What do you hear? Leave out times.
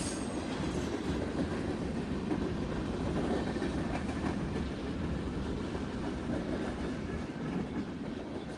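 Freight cars of a long manifest train rolling past close by.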